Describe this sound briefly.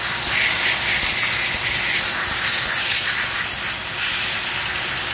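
A pointed metal hand tool scraping hardened resin out of cracks in a pine slab.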